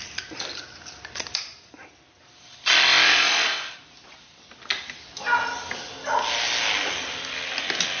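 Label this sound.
foam sprayer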